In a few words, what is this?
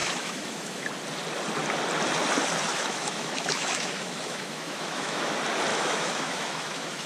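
kayak paddling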